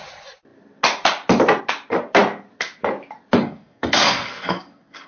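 Rhythmic hand claps and taps, several a second for about three and a half seconds. They stop, and a loud, high-pitched sustained tone follows near the end.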